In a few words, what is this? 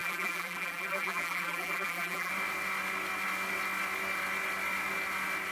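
mixer grinder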